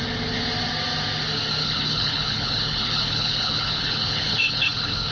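Diesel engines of two Tata Hitachi crawler excavators running steadily at low revs, a deep even drone. Two short high chirps sound near the end.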